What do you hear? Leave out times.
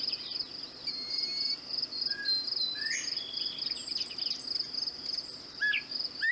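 Brown thrasher singing a string of varied phrases over a steady high insect trill.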